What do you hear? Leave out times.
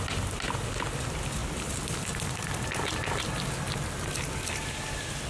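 A large pot of broth and vegetables bubbling over a cooking fire: a low steady rumble with scattered sharp crackles.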